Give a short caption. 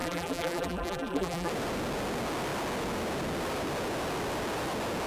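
Loud, distorted wind rushing over the microphone from a moving car, a steady roar of noise.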